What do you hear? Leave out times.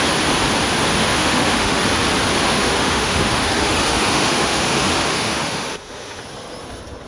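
Hartnett Falls pouring into its plunge pool: a steady, loud rush of falling water.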